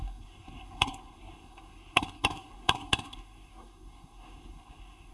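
Paintball markers firing: about six sharp single pops, one at the start, one about a second in, and a quick run of four between two and three seconds in.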